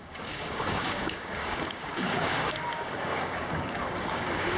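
Sea water sloshing and splashing around people wading through waist-deep shallow water, with wind rumbling on the microphone.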